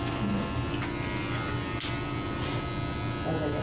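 Electric hair clippers running with a steady buzz. A single sharp click about halfway through.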